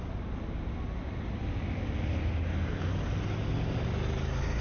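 City street traffic: a car drives past close by, its engine rumble and tyre noise growing louder toward the end.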